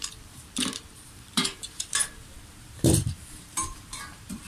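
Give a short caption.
Small metal clicks, clinks and rattles as screws are driven by hand with a multi-bit screwdriver into the joints of a thin white metal-tube frame.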